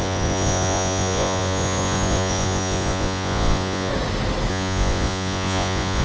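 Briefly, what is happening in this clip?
Steady city street noise: a continuous low traffic rumble.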